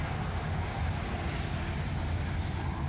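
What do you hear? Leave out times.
Steady outdoor rumble of wind buffeting the microphone, mixed with the hiss of road traffic.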